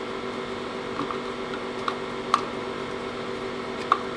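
Small sharp clicks and ticks of a screwdriver working a screw terminal, four or five of them, the loudest about two and a half and four seconds in, over a steady background hum.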